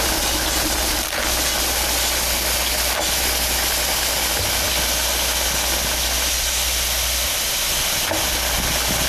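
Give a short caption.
Roti canai frying on a flat steel griddle: a steady sizzling hiss over a low hum, with scattered sharp clicks and knocks of the spatula on the griddle and the dough on the steel counter.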